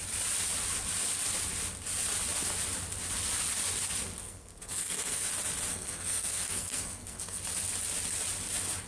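Bubble wrap crinkling and rustling in irregular bursts as it is pulled and cut away with scissors, with a brief lull about four and a half seconds in.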